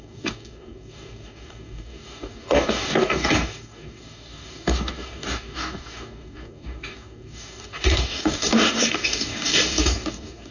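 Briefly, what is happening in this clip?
Scattered small clicks and knocks from wet catfish pieces being handled in a plastic container at a kitchen sink.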